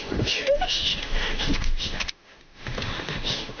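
Hurried rustling, bumps and whispery breathing of people scrambling to hide in the dark, with handling noise on the camera; it drops nearly quiet for a moment about two and a half seconds in.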